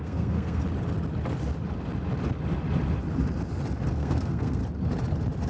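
A 1996 Ford F350 with a 7.3 L Powerstroke diesel driving on a gravel road, heard from inside the cab: a steady low rumble of the engine and tyres on gravel.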